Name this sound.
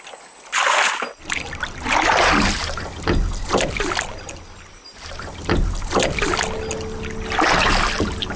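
water splashing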